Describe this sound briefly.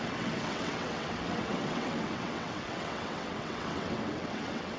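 Water sloshing and splashing in a ship's open-deck pool and hot tub as the ship moves in a rough sea, with wind rushing over the microphone.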